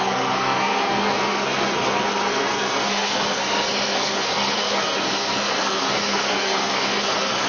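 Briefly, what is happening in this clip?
John Deere 336 small square baler running behind a John Deere 3020 tractor: the pickup and plunger make a steady, dense mechanical clatter over the tractor's even engine note.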